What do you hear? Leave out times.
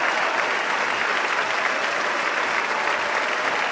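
Sustained applause from a large crowd.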